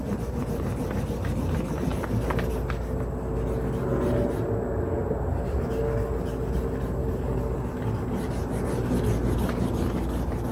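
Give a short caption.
Steady scratchy rubbing of a hand tool worked along a leather strap held against a wooden straightedge.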